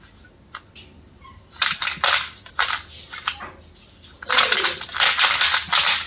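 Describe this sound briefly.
Stickerless 3x3 speed cube being turned by hand: bursts of rapid plastic clicks and clacks as the layers are spun through permutation algorithms, with short pauses between bursts.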